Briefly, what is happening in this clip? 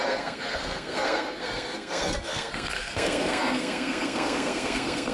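Mountain bike riding along a sandy dirt singletrack.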